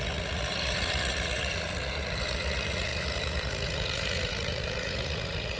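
Two old Fiat tractors, a 600 and a 640, running their diesel engines together in a steady drone as they till muddy paddy soil.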